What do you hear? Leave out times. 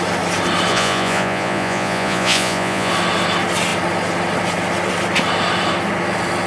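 Steady background hum from room equipment.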